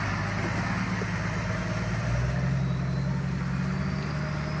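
Off-road 4x4's engine running at low revs as it crawls up a steep, rocky slope; the engine note rises and gets louder about halfway through. A faint high whine climbs slowly in pitch near the end.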